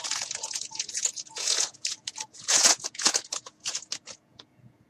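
Foil wrapper of a trading-card pack being torn open and crinkled by hand, in quick irregular bursts that stop about four and a half seconds in.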